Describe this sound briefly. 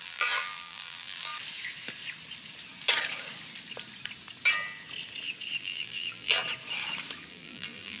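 Curry paste and frog meat sizzling in a metal wok over a wood fire.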